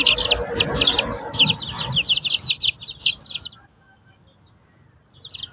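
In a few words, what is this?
chick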